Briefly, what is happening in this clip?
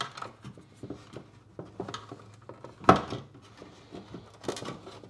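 Wire nuts being twisted off and wires handled inside a plastic aquarium light fixture housing: scattered small clicks, taps and rustles.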